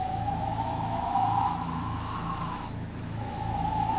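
Background soundtrack drone: a high tone that slowly swells and wavers in pitch, fading out about three seconds in and returning near the end, over a low, evenly pulsing hum.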